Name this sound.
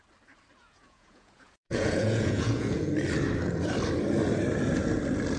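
animals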